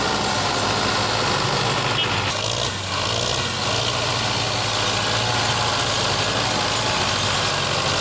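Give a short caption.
Belarus tractor diesel engines running steadily under load as one tractor tows another, hauling a trolley loaded with sugarcane, by a chain.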